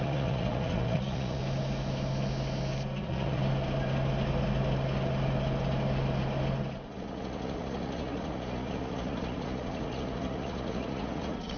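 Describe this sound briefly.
Czech diesel locomotives of classes 749 and 754 running at a station platform, a steady low engine hum across several cut-together shots.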